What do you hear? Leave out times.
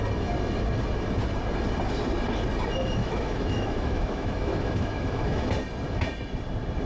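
Express passenger train running at speed, heard from the coach window: a steady rumble with the wheels clicking over rail joints.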